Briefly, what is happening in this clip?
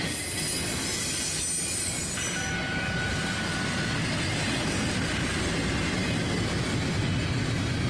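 Double-stack intermodal container train rolling past: a steady rumble and clatter of steel wheels on rail, with a few brief high-pitched wheel squeals along the way.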